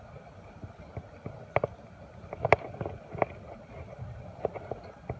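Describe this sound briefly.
Scattered, irregular sharp clicks and taps.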